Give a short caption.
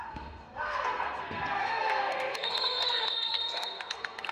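Futsal game in a sports hall: players' voices and ball strikes on the wooden court, swelling into loud shouting around a chance at goal.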